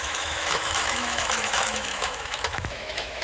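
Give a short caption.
Motorized Aida Toys plastic subway train running on plastic track.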